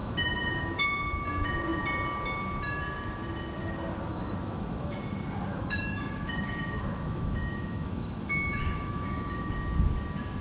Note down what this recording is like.
A quiet wind chimes, a few time before the new year time. Nobody in streets, everything is quiet.